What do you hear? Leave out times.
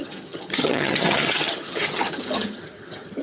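Qasoori (Kasuri) jaldar pigeons cooing almost without pause, several birds calling over one another. Short bursts of sharp rattling break in several times.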